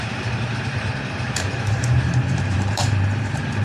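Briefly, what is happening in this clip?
Small clicks, taps and scrapes of fingers handling a mobile phone's plastic housing and metal LCD frame.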